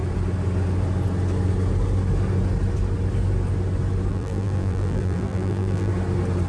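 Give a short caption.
A car driving at a steady cruise, its engine and tyre-on-road noise heard from inside the cabin as a continuous low hum.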